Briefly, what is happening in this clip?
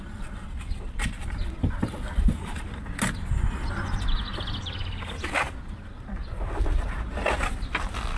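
A handful of sharp knocks and taps as a plastic channel strip is pressed and fitted along a motorhome's overcab bodywork, with faint high chirping in between.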